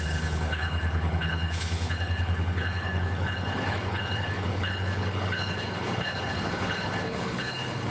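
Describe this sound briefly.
Metrolink MP36PH diesel locomotive.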